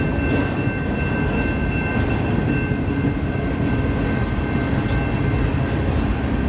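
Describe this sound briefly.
Freight cars being shoved back slowly along the track: a steady rumble and clatter of steel wheels over the rails, with a thin, steady high whine running through it.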